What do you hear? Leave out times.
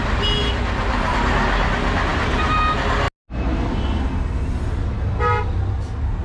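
Busy street traffic: a steady rumble of engines and road noise, with several short car-horn toots.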